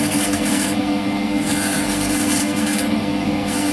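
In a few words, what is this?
straight razor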